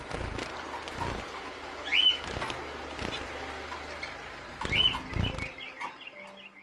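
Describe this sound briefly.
Zebra finches moving about a cage: wing flutters and light knocks.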